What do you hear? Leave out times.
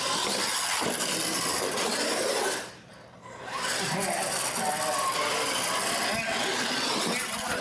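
Radio-controlled monster trucks racing down a drag track, a dense mechanical whir of motors, gears and tyres.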